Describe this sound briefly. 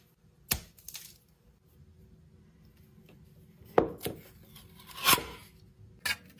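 Close-up handling of food packaging: the paper-and-foil wrapper of a chocolate bar crinkling.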